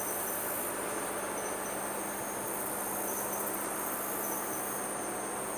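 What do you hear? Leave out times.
Steady high chirring of insects over a low steady hum.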